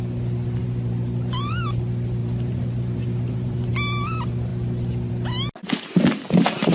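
Small ginger kitten giving three short, thin, high mews over a steady low hum. After a cut near the end come a few soft thumps.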